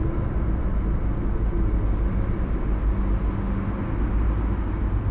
sounds below the street in an old drain tunnel. recorded during a sound workshop organized by the Museum Sztuki of Lodz